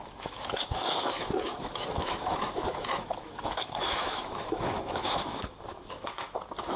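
Close-miked slurping and chewing of saucy noodles: a steady run of wet smacking clicks and sucking slurps.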